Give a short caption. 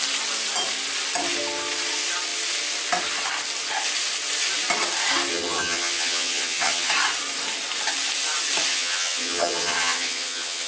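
Ground beef and vegetables sizzling as they fry in a nonstick pan, with a spatula scraping and tapping against the pan as the mixture is stirred.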